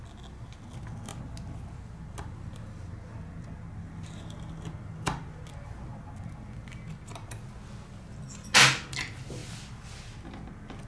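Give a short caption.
Small handling noises of fingers pressing and smoothing adhesive tape onto a tablet's frame: scattered light ticks and taps over a faint low hum.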